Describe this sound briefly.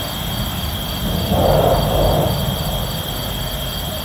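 Night insects chorusing, crickets among them.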